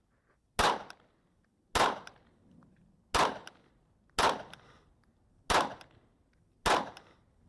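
Kahr CW9 9mm pistol firing seven aimed shots, a little over a second apart, each a sharp crack followed by a short echo.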